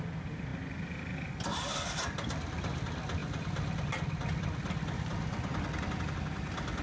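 An engine idling with a steady low drone, with a short hiss about one and a half seconds in and a single sharp click a couple of seconds later.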